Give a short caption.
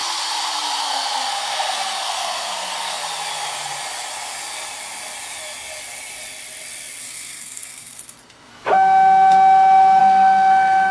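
Porter-Cable router spindle on a homemade CNC machine running with a steady high whine.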